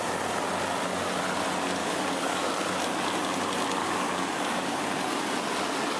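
Twin-fan refrigeration condensing unit of a milk tank running steadily: compressor hum under the rush of the condenser fans, with its newly fitted thermostatic expansion valve in place.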